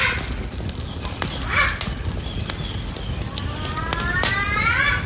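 Small fire of dry leaves and twigs crackling, with three sharp pops, the loudest near the end, as a plucked chicken is singed over it. Faint rising calls in the background.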